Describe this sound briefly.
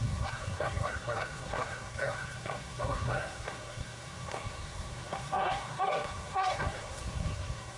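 Waterfowl calling: a run of short calls.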